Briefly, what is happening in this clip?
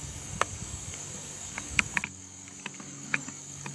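Steady, high-pitched trilling of crickets in an insect chorus.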